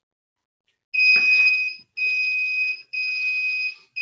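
Interval workout timer beeping the end of a work round: three long, high beeps about a second apart, the first the loudest.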